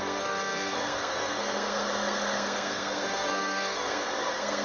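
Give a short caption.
Fixed-base electric router running steadily with a chamfer bit, cutting a chamfer along the edge of a pine tabletop.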